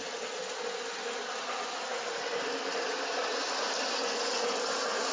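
Lionel O-gauge Southern Pacific cab-forward steam locomotive and its ore cars running fast on three-rail track: a steady mechanical whirr and rattle of motor, gears and wheels with a constant buzz, growing louder from about the middle as the train passes close.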